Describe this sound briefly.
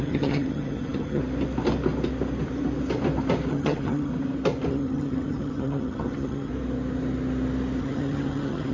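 Big backhoe's diesel engine running steadily.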